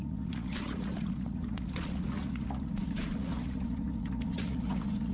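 Outrigger canoe paddle strokes splashing into the water, a dozen or so short sharp splashes at an uneven pace, over a steady low rumble.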